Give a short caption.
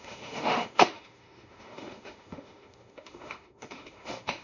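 A cardboard book mailer being torn open by hand: a run of separate rips and crinkles with short pauses between.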